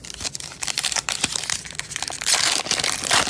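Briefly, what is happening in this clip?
Foil wrapper of a football trading-card pack crinkling and tearing as it is ripped open by hand.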